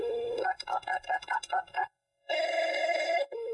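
A telephone call being placed: a brief dial tone, then about seven quick touch-tone (DTMF) key beeps, then the line ringing with a loud buzzing tone for about a second followed by a shorter steady tone.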